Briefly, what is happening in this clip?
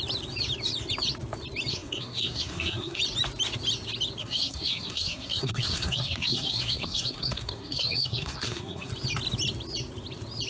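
Dozens of newly hatched chicks peeping constantly in a brooder, their many short high chirps overlapping.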